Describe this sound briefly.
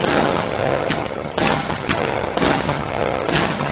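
Mastermind consumer firework compound firing.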